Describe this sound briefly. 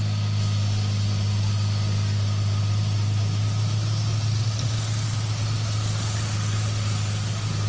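A vehicle engine's steady low drone, even in pitch throughout, under the noise of traffic on the hill.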